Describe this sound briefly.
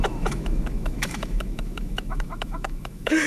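Aftermath of a Tannerite explosion.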